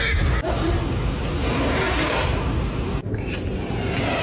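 Serval hissing in breathy bursts, building to a longer hiss near the end.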